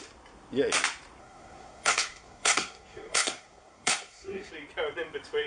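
Umarex Beretta 92 .177 CO2 BB pistol firing six shots in fairly quick succession, spaced unevenly about half a second to a second apart. Each shot is a sharp crack, and the last comes a little over three and a half seconds in.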